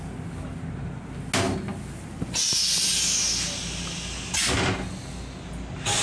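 A sharp knock as the toilet seat is raised against the wall, then the stainless-steel railcar toilet flushing: a loud hissing rush that fades over a second or two, followed by two shorter whooshes.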